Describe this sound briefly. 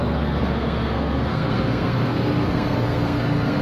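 Interior of a 2007 MAN Lion's Classic city bus under way, heard from the rear: its CNG engine and Voith DIWA 864.3 automatic gearbox running, with the noisy differential adding a steady whine.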